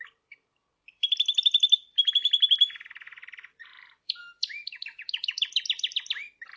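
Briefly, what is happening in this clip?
Yellow domestic canary singing.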